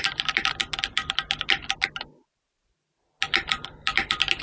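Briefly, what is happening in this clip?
Keychron Q1 aluminium 75% mechanical keyboard with stock Gateron Phantom Red linear switches being typed on quickly, in runs of keystrokes broken by several short pauses. The board is unmodded, which the owner calls hollow and pingy.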